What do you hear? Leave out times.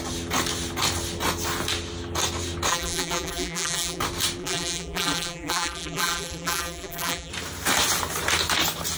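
Paper scissors cutting through pattern paper in irregular snips, with the large sheet rustling and crinkling as it is moved and smoothed.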